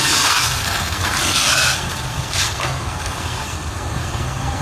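RC car running on a dirt track: two short rushes of hiss in the first two seconds and a sharp click a little before the three-second mark, then a steady low rumble.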